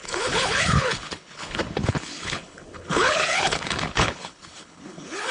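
Zipper on a hot tent's door being pulled open in long strokes: two full pulls and a third starting near the end, each a buzz that rises in pitch, with a few light clicks between them.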